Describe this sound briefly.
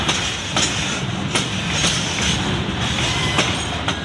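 BB 303 diesel-hydraulic shunting locomotive running as it moves tank wagons, with the wagons' steel wheels clicking over rail joints. After a short break, the locomotive runs alone with a steady low engine hum.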